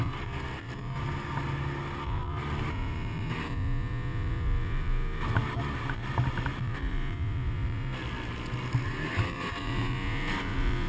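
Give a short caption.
Ski-Doo snowmobile engine running hard through deep powder, its note rising and falling with the throttle, under a low rumble of wind noise on the microphone.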